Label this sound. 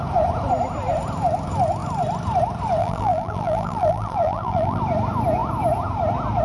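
siren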